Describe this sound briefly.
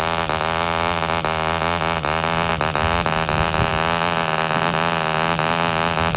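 'K' Vulture Mk. 1 5 cc model diesel engine, a radially ported front-rotary-valve single cylinder, running steadily and turning a propeller; its note wavers slightly up and down.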